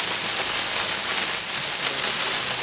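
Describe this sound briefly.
Hand-held wire sparkler (an 'electric sparkler') burning: a steady, bright fizzing hiss peppered with fine crackling ticks.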